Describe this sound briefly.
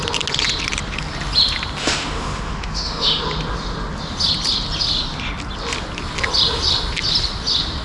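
Cats crunching dry kibble close by, a scatter of sharp little crunches, while small birds chirp in short repeated bursts in the background.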